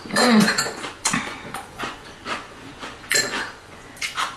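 Scattered clinks and taps of utensils on dishes during a meal, a few sharp knocks spaced out over several seconds, with a short sound falling in pitch about half a second in.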